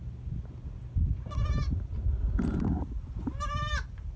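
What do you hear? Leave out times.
Savanna goat bleating.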